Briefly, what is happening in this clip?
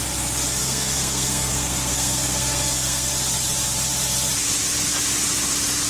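Wheeled excavator's diesel engine running steadily while its hydraulic rotary sweeper brush spins against asphalt, a constant hiss of bristles over the engine hum.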